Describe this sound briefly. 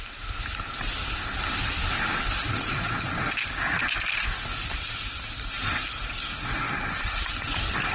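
Skis scraping and hissing over chopped-up snow during a run, with wind buffeting the microphone.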